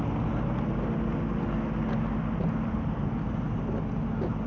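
An engine running steadily under a low rumble, with a few light knocks, the clearest about two and a half seconds in.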